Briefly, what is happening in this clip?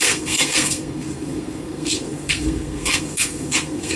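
Pruning shears snipping through a thick bunch of dried St John's wort stems, with the dry crackle of the herbs.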